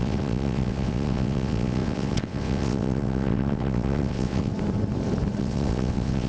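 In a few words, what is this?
drone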